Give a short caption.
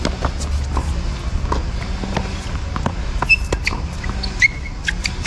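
Tennis balls struck by rackets and bouncing on a hard court.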